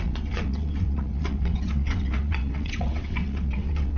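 Close-up chewing of a crunchy deep-fried breaded pickle: many quick small crackles and wet mouth clicks, over a steady low hum.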